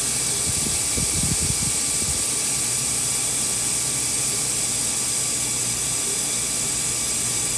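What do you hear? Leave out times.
Compressed air hissing steadily through an ARB tire inflator into a large aired-down off-road tire, fed by an Ingersoll Rand T30 shop compressor.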